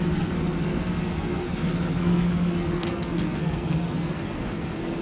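Steady hum of a running vehicle engine over street traffic noise, with a few light clicks about three seconds in.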